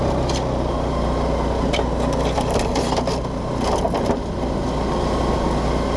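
Linhai Big Horn 400 UTV's engine running steadily as the machine drives along at low speed, heard from the driver's seat, with a few short knocks and rattles from the body over rough ground.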